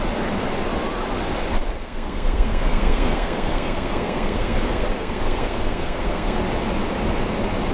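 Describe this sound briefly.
Steady rushing roar of Yosemite Falls and its creek, with wind on the microphone that dips briefly now and then.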